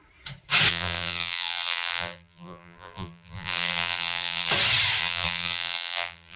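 Power drill-driver running in two goes to back out a screw holding the old sink unit to the wall: a first run of about a second and a half with its whine falling in pitch, then a longer run of about two and a half seconds whose whine rises near the end.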